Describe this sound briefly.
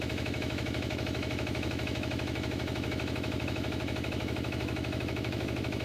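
Engine of a Zubr 12 hp walk-behind tractor running steadily at an even idle, with no change in speed or loudness.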